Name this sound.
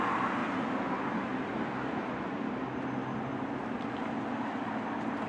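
vehicle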